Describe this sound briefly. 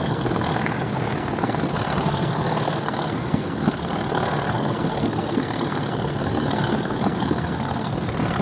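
Class 37 diesel-electric locomotive working hard under power, its English Electric V12 diesel thrashing steadily over the rush of the moving train. A high turbocharger whistle runs above it and sinks slowly in pitch.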